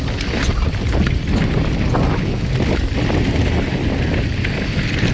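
Wind rushing over the microphone as a mountain bike descends a steep dirt track fast, with tyres crunching over loose gravel and many short clicks and rattles from the bike.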